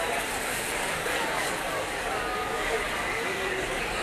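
Indistinct voices of people on a busy street, over a steady background of street noise.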